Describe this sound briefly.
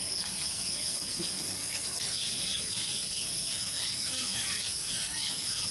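Steady shrill drone of an insect chorus in tropical forest.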